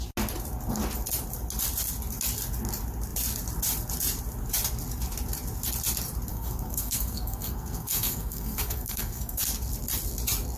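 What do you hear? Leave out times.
Water pouring steadily into a nonstick pan of raw pork back bones.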